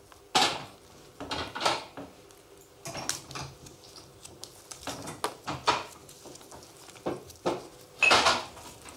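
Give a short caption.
Knives working raw turnips at a table.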